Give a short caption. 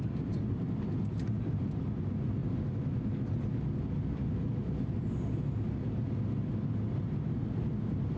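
Cabin noise inside an Airbus A350-900 on final approach: a steady low rumble of engines and airflow, with a faint steady hum above it.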